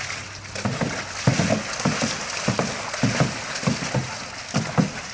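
Water sloshing and slapping in a plastic stock tank, stirred up by horses playing in it. It comes as irregular low, hollow splashy thumps, roughly two a second, starting about half a second in.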